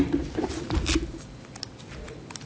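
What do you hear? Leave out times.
Paper pages of a small book being leafed through: a scatter of soft rustles and ticks.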